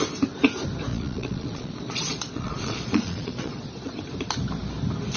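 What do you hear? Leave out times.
Close-up eating sounds: spicy instant noodles being slurped from chopsticks and chewed, with scattered sharp clicks and a few brief noisy surges.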